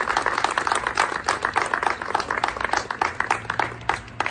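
A small crowd applauding with dense hand claps that thin out to a few scattered claps and die away near the end.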